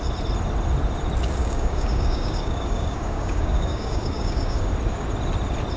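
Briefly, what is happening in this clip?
Night insects chirping.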